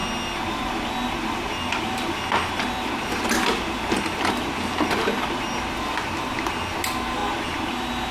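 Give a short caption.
Scattered sharp clicks and knocks of a plastic 1/16 scale RC truck (WPL B36 Ural) being handled and turned over by hand, its body, suspension and wheels rattling, over a steady background hum.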